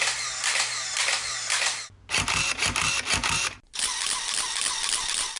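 Camera shutters and film-advance mechanisms clicking in three short runs of rapid clicks, each about a second and a half long, with brief silences between them.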